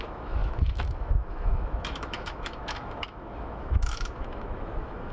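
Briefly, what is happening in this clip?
Irregular clicks and light knocks from hands working a bicycle's rear wheel and axle in its dropouts while setting wheel alignment and chain tension.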